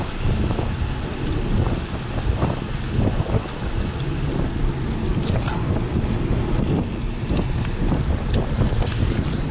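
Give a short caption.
Wind buffeting the microphone with tyre rumble from a mountain bike rolling along a paved path.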